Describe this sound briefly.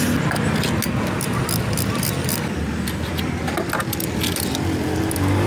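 Irregular metallic clicks and clinks of a ratchet wrench and socket being worked on the spark plugs of a Honda HR-V's engine, with some quick clusters of clicks.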